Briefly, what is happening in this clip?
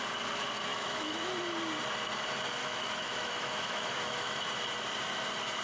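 Traub TNS-26-DGY CNC turning center running: a loud, steady machine noise with a few constant whining tones over a broad hiss, unchanging throughout.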